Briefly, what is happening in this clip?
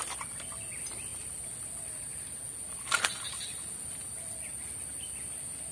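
Steady high-pitched insect drone, broken by a few sharp clicks and knocks from handling a freshly caught snakehead on the line.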